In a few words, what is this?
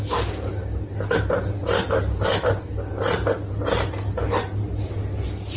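scissors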